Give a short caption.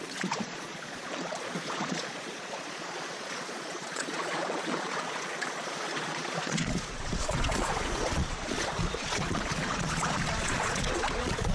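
Creek water rushing and splashing around a kayak hull running through riffles, with wind rumbling on the bow-mounted microphone.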